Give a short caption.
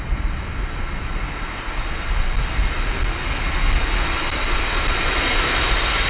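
Boeing E-3A AWACS on landing approach, its four Pratt & Whitney TF33 turbofans growing steadily louder as it closes in, a high steady whine over the jet rumble.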